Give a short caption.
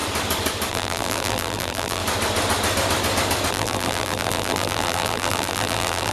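John Deere 212 garden tractor engine running with fast, even firing pulses while its carburettor is fine-tuned with a screwdriver.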